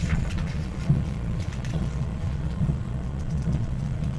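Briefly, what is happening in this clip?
Passenger train running, heard from inside the carriage: a steady low rumble of wheels on rails and running gear.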